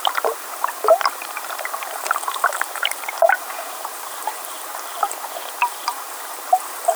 still waters and the odd waterboatman?